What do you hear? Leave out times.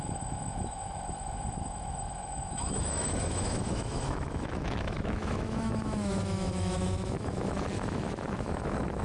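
Camera drone's electric motors and propellers.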